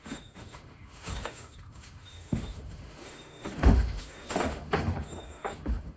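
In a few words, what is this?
fire alarm panel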